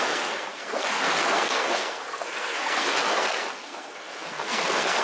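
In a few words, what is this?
ocean waves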